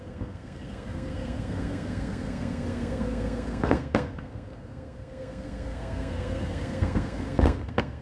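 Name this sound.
fireworks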